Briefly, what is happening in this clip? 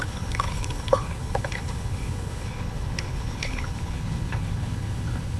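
Metal spoon scraping and clinking against a saucepan and glass canning jars as thick jam is spooned into the jars. Scattered light taps, with one sharper clink late on, over a steady low rumble.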